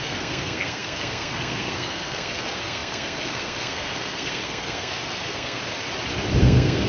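Steady rain falling. Near the end, a low rumble of thunder swells in and grows louder, following a lightning flash.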